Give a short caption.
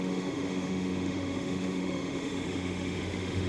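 Crawler rice combine harvester's engine running steadily while harvesting.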